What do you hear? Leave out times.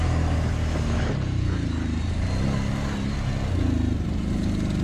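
Kawasaki Brute Force 750 ATV's V-twin engine running under way, its pitch rising and falling again and again as the throttle opens and closes.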